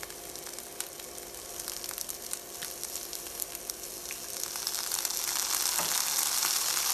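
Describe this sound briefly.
Yard-long beans and garlic frying in a nonstick pan.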